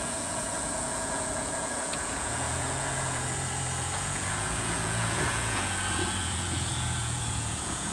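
Keikyu 1500 series commuter train running away along the track. A low steady hum rises about two seconds in and fades near the end, over a steady high drone of cicadas, with a sharp click just before the end.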